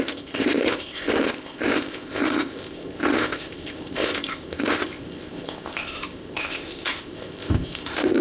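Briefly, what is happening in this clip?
Close-miked crunching bites and chews of refrozen carbonated ice, crisp and crackly. A few single bites come first.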